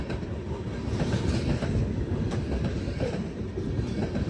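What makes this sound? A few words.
freight train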